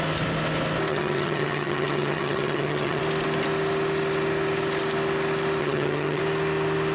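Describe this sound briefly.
Bell Super Splitter's 80 horsepower Cat turbo diesel engine running steadily under load while logs are split, with wood cracking.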